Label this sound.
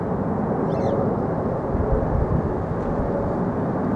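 jet airliner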